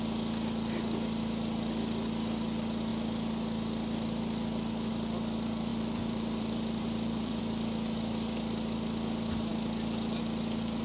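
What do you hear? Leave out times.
An engine running steadily at an even speed, a constant low hum that does not change.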